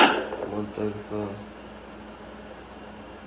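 Home fetal Doppler speaker: a loud rush of static as the probe moves over the belly, then three quick even pulses about a third of a second apart, then only a faint steady hum.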